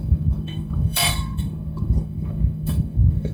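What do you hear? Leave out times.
A person chewing a mouthful of seafood boil in garlic butter sauce, with scattered wet mouth clicks and smacks.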